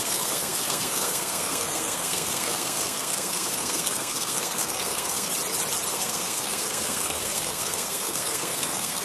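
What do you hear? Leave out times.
Steady rain falling, an even hiss with no pauses or changes.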